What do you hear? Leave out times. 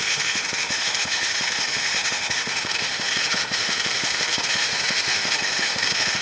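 10 hp snowblower engine running steadily.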